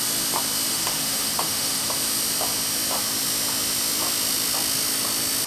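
Cotton candy machine running: a steady motor hum and high whine from the spinning head, with light regular ticks about twice a second. The high whine cuts off suddenly near the end.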